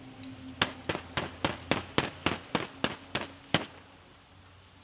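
A rapid run of about a dozen sharp knocks, roughly four a second, lasting about three seconds and then stopping.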